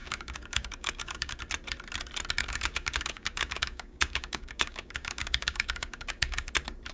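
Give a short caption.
Fast typing on a Drop Carina 60% hot-swap mechanical keyboard fitted with 67-gram Gateron linear switches and PBT keycaps: a steady stream of key clacks with a few short pauses.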